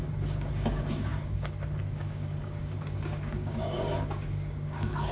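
Metal ladle clinking and scraping against the inside of an aluminium pot of boiling rice porridge as it is stirred, with two longer scrapes near the end. A steady low hum runs underneath.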